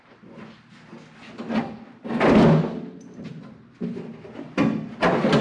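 Sheet-metal hood and attached fuel tank of a 1948 Silver King tractor clunking, scraping and rattling as they are wrestled loose by hand. There is a loud bang about two seconds in and two more near the end.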